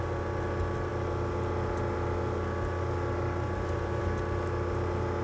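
Steady electrical hum with many even tones and a faint hiss from the computer recording setup, with a few faint clicks.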